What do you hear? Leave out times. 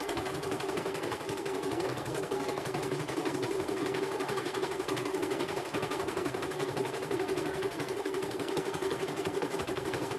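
CNY portable computerized embroidery machine stitching a design at full speed: a steady rapid needle clatter over a constant motor hum.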